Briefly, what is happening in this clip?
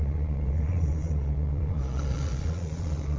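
Wooden graphite pencil drawing lines on paper.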